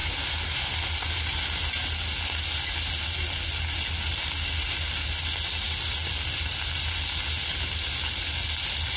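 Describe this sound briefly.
Thick slices of pork belly sizzling on a hot black griddle pan.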